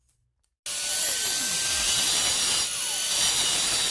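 Angle grinder with a diamond blade running at full speed, grinding out a gouge in an epoxy flake floor coating to prepare it for repair. It comes in abruptly about a second in, and its pitch sags several times as the blade bites.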